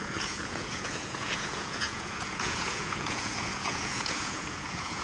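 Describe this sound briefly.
Ice hockey skate blades scraping and carving on the ice, with frequent sharp clacks of sticks and puck.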